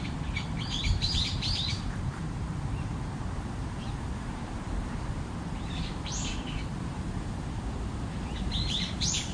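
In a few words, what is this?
bird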